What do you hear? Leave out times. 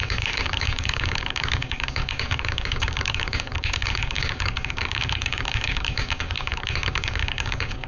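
Continuous fast typing on an FBTKL mechanical keyboard with Gateron Ink linear switches on a flexible POM plate, top mount, soldered PCB and force-break mod, giving a rather quiet keystroke clack.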